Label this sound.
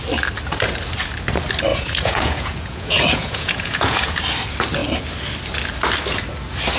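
footsteps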